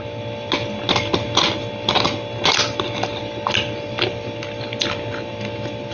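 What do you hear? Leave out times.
Someone eating rice with a plastic spoon: the spoon clicks and scrapes against the plate, with chewing, in short irregular sharp sounds over a faint steady hum.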